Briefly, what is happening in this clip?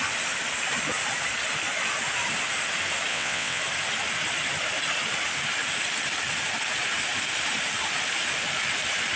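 Steady rushing and splashing of swimming-pool water around a child swimming.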